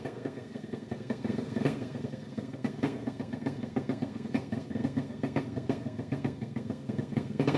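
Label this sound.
motorcycle engine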